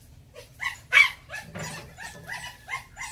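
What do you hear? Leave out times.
A litter of young Phu Quoc ridgeback puppies making many short, high yips and whines.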